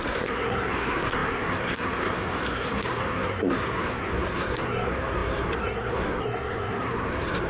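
Footsteps on the forest floor, with scattered light crackles of twigs and leaf litter and one sharp crack about three seconds in, over a steady outdoor hiss. A small bird repeats thin, high calls throughout.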